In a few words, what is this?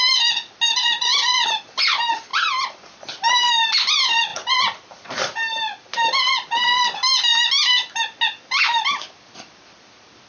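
squeaky toy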